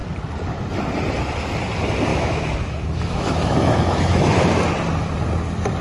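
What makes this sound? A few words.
ocean waves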